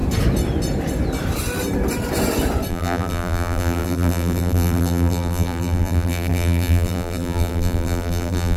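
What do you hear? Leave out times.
Empty covered hopper cars of a long freight train rolling past close by.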